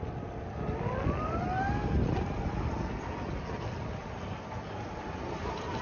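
Electric drive motor of a 1200-watt MotoTec Raider youth UTV whining as it drives. The pitch rises as the vehicle speeds up, a little over half a second in, and then holds steady, over a steady rushing noise.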